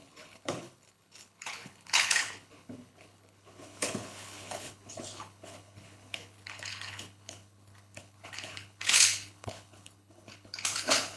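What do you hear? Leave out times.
Plastic Tobot transforming robot-car toy being handled, its hard plastic parts clicking, knocking and clattering in irregular bursts, over a faint steady hum.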